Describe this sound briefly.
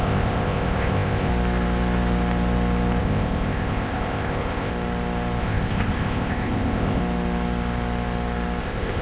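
Steady electrical mains hum with hiss from an old documentary soundtrack, plus a thin high whine, during a silent passage; a faint click or two.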